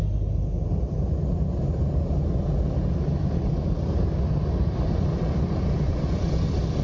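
A steady, loud low rumbling noise with a fainter hiss above it, and no tune or beat. The hiss grows slightly near the end.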